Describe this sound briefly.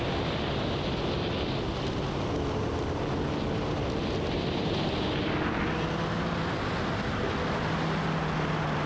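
Kawasaki ZX-10R's inline-four engine running while riding, under heavy wind rush on the microphone; the engine note shifts in pitch as the speed changes.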